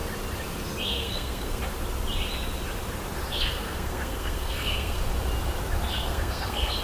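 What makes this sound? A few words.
bird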